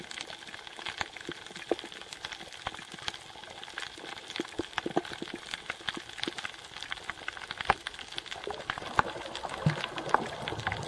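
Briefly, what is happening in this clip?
Underwater reef ambience: a steady crackle of many tiny, irregular clicks, the sound of snapping shrimp on a coral reef.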